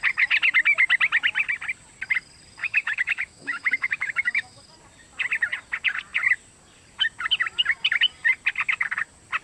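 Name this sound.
bulbul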